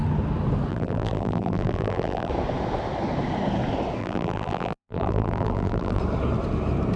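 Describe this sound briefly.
Steady low outdoor rumble by open water, with a few faint clicks.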